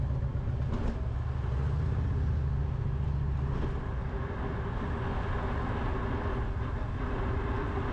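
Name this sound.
wind noise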